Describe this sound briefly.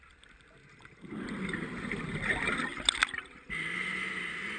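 Scuba diver breathing through an open-circuit regulator.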